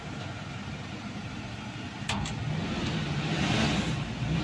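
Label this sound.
diesel engine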